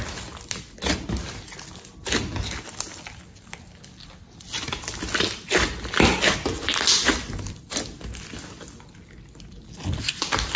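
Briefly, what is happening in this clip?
Hands poking, pressing and stretching a large glossy slime mixed with clay and glitter, giving sticky crackling and clicking sounds in irregular bursts with short quieter pauses.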